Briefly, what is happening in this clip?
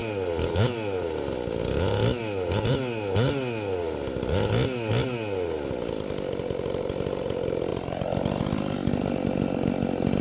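Husqvarna 266 two-stroke chainsaw, freshly ported and fitted with a reworked muffler, running on its first start: the throttle is blipped over and over.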